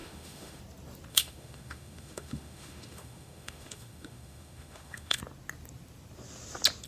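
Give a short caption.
A big wad of bubble gum, three pieces of Hubba Bubba, being chewed: irregular wet mouth clicks and smacks, a few of them sharper and louder, scattered throughout.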